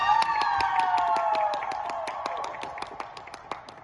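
A few people clapping and whooping in a cheer. The whoops rise at once and then sag slowly over about two seconds, and the clapping thins out near the end.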